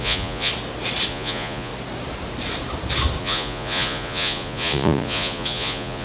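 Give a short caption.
Safety razor with a Feather double-edge blade scraping stubble on the cheek in short upward strokes.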